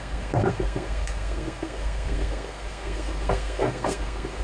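A few scattered faint clicks and light knocks from handling a bicycle hub and picking up a rubber mallet.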